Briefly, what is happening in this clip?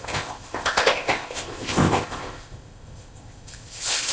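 Trading card pack wrappers crinkling and rustling as hands handle and open hockey card packs, in irregular bursts.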